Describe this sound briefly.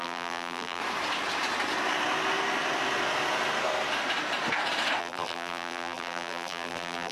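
Terex mobile crane's engine running as it drives up a low-bed trailer's ramp, under a steady noisy hiss.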